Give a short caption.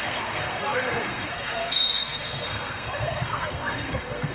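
Indoor volleyball game: athletic shoes squeak briefly on the court floor several times, with a few sharp ball smacks, over a constant murmur of spectators' voices.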